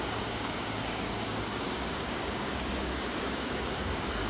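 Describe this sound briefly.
Fountain jets spraying and splashing back into a pool: a steady, even rush of falling water.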